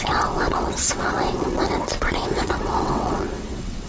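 A person whispering softly and close, with a few sharp clicks near the start and about two seconds in.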